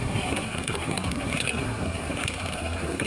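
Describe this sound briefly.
Small outboard motor running steadily at trolling speed, a low drone under wind and water noise, with scattered small clicks and knocks from fishing tackle being handled.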